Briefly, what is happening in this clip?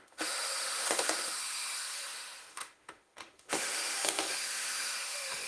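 A cordless electric screwdriver runs in three bursts with a steady motor whine, backing screws out of a laptop's display lid.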